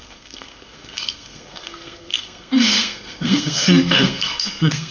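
People chewing food, with small wet mouth clicks. About three seconds in, a person's voice makes a few short sounds through the chewing.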